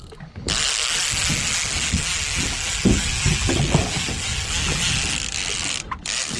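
Fishing reel ratcheting as a hooked fish pulls on the line, starting about half a second in and stopping briefly near the end, with faint voices underneath.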